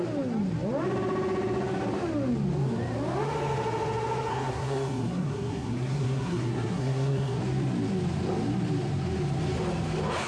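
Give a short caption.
Several motorcycle engines revved hard again and again, overlapping.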